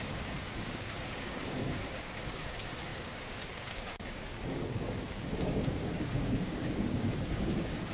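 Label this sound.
rain and thunder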